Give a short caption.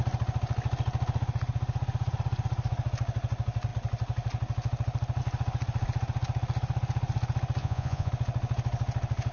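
Small motorcycle engine running steadily at low speed, a constant low drone with no revving.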